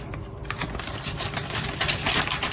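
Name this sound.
kitchen utensils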